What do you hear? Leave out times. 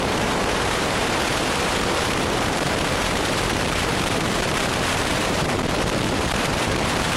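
Racing kart engine running at speed, heard through an onboard camera's microphone, loud and distorted, with wind rush on the microphone.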